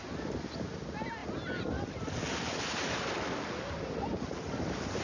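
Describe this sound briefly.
Small ocean waves washing and breaking in shallow surf, with heavy wind buffeting the microphone.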